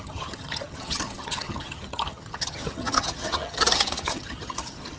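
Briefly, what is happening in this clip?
Two golden retrievers, an adult and a puppy, crunching and chewing raw vegetables, first green bell peppers and later napa cabbage, with irregular crisp bites and wet chewing.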